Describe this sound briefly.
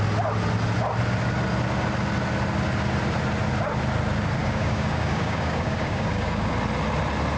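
Heavy off-road truck engine running steadily, a continuous low drone.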